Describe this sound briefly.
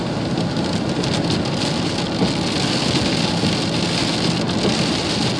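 Heavy rain pounding on a pickup truck's roof and windshield, heard from inside the cab, with tyres hissing on the flooded highway.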